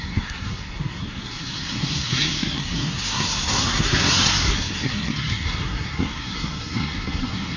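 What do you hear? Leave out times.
Off-road dirt bikes riding past on a grass and dirt cross-country track, their engines revving up and down in pitch.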